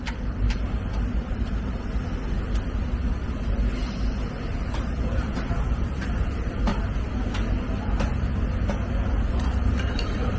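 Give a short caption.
Steady low rumble of machinery in a fish market hall.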